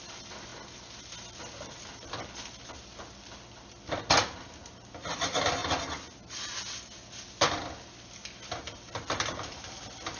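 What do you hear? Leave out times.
Eggs sizzling in a hot oiled wok as they are scrambled. A spatula scrapes and knocks against the pan now and then.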